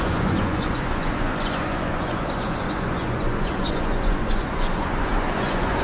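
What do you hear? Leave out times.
Street ambience with road traffic running steadily, and light footsteps ticking throughout as someone walks.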